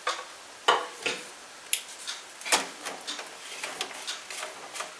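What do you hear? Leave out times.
Scattered light clicks and knocks of plastic slip-joint drain pipe being handled as a slip nut is loosened and the white plastic extension pipe and tee are worked free by hand.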